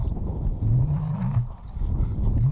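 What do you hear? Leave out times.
Electric bike spinning its rear tyre in snow during donuts: a steady hiss of the tyre churning snow over the electric motor's low hum.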